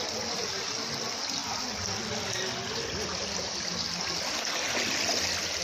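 Steady rush of flowing floodwater.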